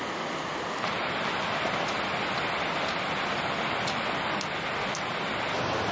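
Steady outdoor rushing noise, at first the rush of a small mountain creek. About half a second in it changes to a slightly louder, brighter hiss, with a few faint ticks.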